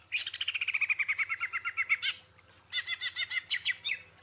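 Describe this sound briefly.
Cucak ijo (greater green leafbird) singing.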